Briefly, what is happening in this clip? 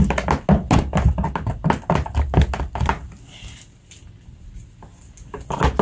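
A plastic utensil stirring paint into shaving cream in a plastic storage tub, with many quick taps and knocks of the utensil against the tub.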